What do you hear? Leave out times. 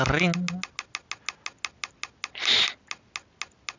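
Online case-opening reel ticking as items pass the marker.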